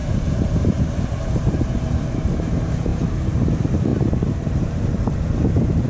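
Wind buffeting the microphone in a steady low rumble, with the engine of a motorboat speeding past faintly humming underneath.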